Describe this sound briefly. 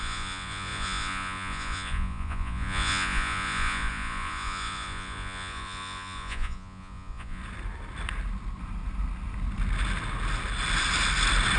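Airflow buffeting an action camera's microphone in paraglider flight: a rushing, rumbling wind noise that swells and eases.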